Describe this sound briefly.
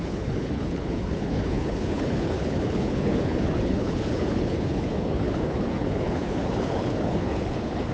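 Atlantic surf breaking offshore and washing up a sand-and-pebble beach: a continuous rush.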